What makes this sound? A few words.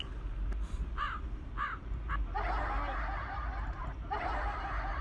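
laughter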